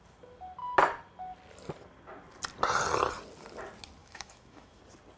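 A man downing a shot of soju: a sharp knock about half a second in, then a loud rasping exhale after the swallow, followed by small clicks as he starts chewing a mouthful.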